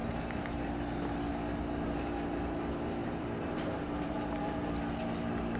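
Boiler-room equipment running: a steady low hum with several held tones over an even rushing noise.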